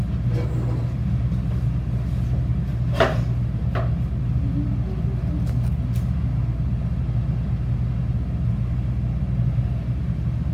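A steady low machine hum, with two light knocks under a second apart about three seconds in.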